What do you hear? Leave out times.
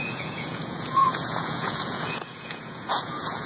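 Puppies' paws pattering and rustling through dry leaf litter and mulch.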